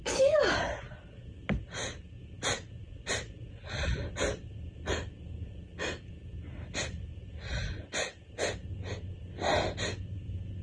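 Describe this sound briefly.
A woman's allergy sneezing fit.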